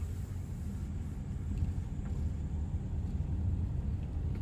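Car driving slowly over cracked asphalt, heard from inside the cabin: a steady low rumble of engine and tyre noise, with a few faint ticks.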